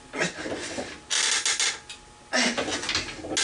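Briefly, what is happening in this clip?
Everlast home gym's chest-press arms and weight stack clattering and creaking in irregular bursts as the bars are pushed against a 30-pound setting.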